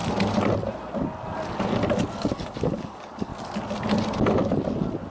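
Single scull being rowed: a loud knock at each stroke, twice, about four seconds apart, over water noise along the hull and wind on the microphone.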